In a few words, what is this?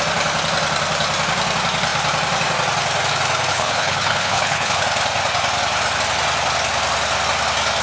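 motorcycle engine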